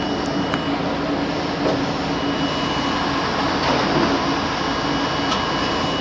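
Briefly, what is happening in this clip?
R32 subway car's steady running noise heard from the car: a constant hum under a rushing noise.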